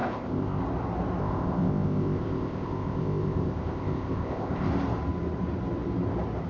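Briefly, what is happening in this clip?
Kintetsu 1233 series electric train running, heard inside the passenger car: a steady rumble of wheels and running gear with the steady whine of the VVVF inverter-driven traction motors. A few sharp knocks come through.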